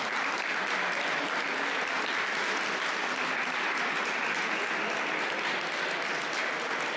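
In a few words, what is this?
applause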